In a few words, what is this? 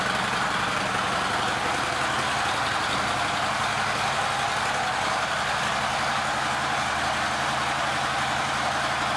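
motorcycle engine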